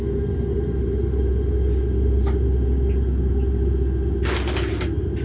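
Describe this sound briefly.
Kitchen cupboard doors and their contents being handled.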